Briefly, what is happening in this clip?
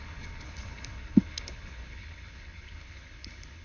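Underwater sound from a diver's camera housing during a weighted freedive descent: a steady low rumble of water moving past.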